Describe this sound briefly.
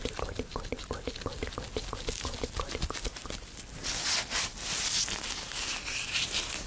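Rubber gloves rubbed and pressed together close to the microphone.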